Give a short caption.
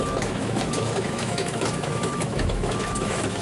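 Hydraulic boat transporter carrying a sailboat across the yard.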